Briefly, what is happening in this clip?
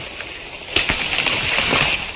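Wood cracking and snapping as trees are cut, in irregular sharp cracks.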